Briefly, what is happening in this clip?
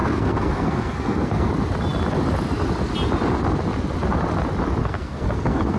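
Steady road noise of a car driving through city traffic.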